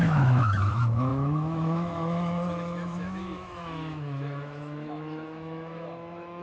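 Hill-climb race car, a small hatchback, passing close under hard throttle. Its engine note falls as it sweeps past, then climbs as it accelerates away up the hill, drops at a gear change about three and a half seconds in, and climbs again.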